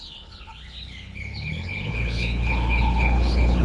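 Birds chirping and calling, with the low rumble of an approaching SUV growing louder from about halfway in.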